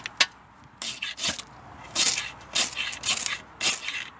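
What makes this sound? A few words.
ferro rod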